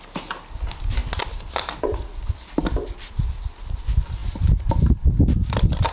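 Cardboard firework tubes being handled, rolled and pressed on a wooden board as paper labels are pasted on: irregular knocks and taps, with low thuds that grow heavier from about half a second in.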